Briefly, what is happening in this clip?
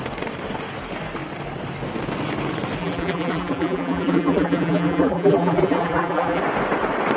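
Riding a motorcycle along a road: the engine running steadily under rushing wind and road noise on the microphone, with a rough crackle from the wind buffeting.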